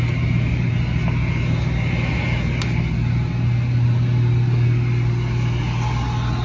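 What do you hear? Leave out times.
Handheld heat gun running steadily: an even low hum with the hiss of its air blast.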